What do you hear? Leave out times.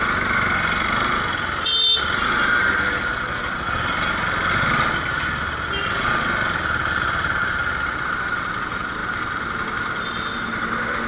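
Bajaj Pulsar motorcycle running at low speed along a street.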